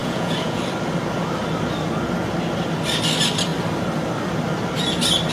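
Parakeets giving three bursts of shrill, chattering squawks, at the start, around the middle and near the end, over a steady low hum.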